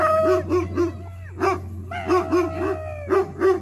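Dogs barking in a quick series, about three barks a second, with long, high whining cries rising over the barks.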